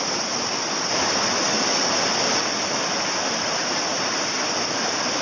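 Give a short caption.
Steady rushing water of a river.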